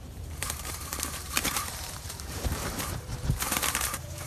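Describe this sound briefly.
Wire-mesh cage trap and the leaves around it rustling and rattling in irregular bursts as it is handled by hand.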